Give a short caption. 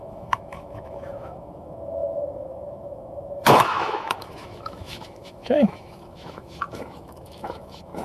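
A Beretta A300 Ultima Patrol 12-gauge semi-automatic shotgun fires a single round of 00 buckshot.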